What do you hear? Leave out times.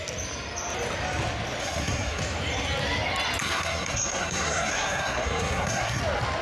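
Basketball game in a large, echoing gym: a basketball bouncing on a hardwood floor amid overlapping background voices from players and spectators.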